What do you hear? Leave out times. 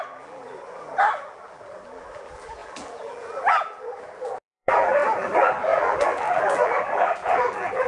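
A pack of hunting dogs barking and yelping.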